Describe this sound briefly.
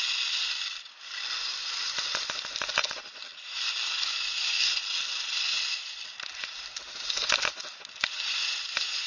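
Skis carving down a groomed piste.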